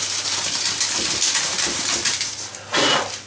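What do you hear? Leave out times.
Plastic bin liner crinkling and rustling as a cloth is shaken out over a small bin to tip eraser shavings into it.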